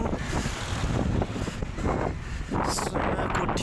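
Wind buffeting the microphone of a camera carried on a moving bicycle: a loud, steady low rumble, with street traffic underneath.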